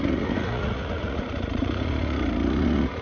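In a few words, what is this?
dirt bike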